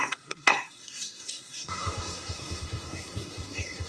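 Metal clinks and knocks as the steel magneto flywheel rotor of a Yamaha Mio J is handled and set down on a concrete floor. About two seconds in, a steady low rhythmic pulsing, like a small engine idling, starts and runs on.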